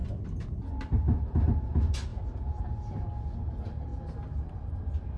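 Cabin noise of a Hayabusa shinkansen running on the Tohoku Shinkansen: a steady low rumble, with a thin steady whine from about a second in and a few knocks between one and two seconds in.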